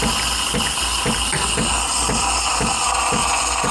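A spoon stirring melting chocolate in a small stainless steel cup, clicking against the metal about four times a second.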